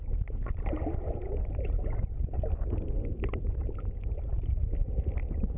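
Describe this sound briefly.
Underwater sound picked up by a camera held below the surface while snorkeling.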